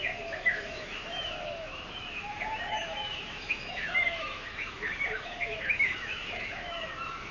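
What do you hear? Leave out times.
Many birds chirping and calling at once: a dense, unbroken chorus of short high chirps with lower, repeated calls mixed in.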